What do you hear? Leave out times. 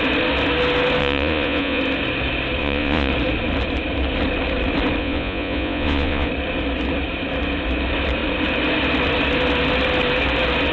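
Dirt-track race car's engine running, heard from a camera mounted on the car: loud and steady, with small rises and falls in pitch.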